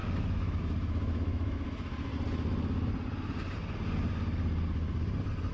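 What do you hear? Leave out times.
Off-road motorcycle engine running steadily over a rough dirt single track, heard from on board the bike.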